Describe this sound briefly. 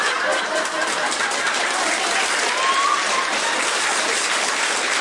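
Live audience applauding after a joke's punchline, with a little laughter mixed in; the clapping starts suddenly as the speech ends and stays steady.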